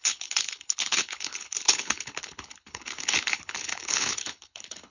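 Clear plastic wrapper crinkling as it is pulled open by hand around a small boxed ring, in quick irregular crackles that stop near the end.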